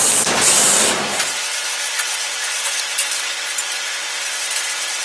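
A cloth rag rubbing dye stain onto a sanded mahogany board. The rubbing stops about one and a half seconds in, and after that only a few faint ticks are heard.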